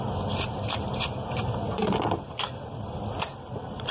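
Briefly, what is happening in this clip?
Small kitchen knife slitting and prying the peel off green bananas: scattered small clicks and scrapes of blade and peel, some against a plastic cutting board.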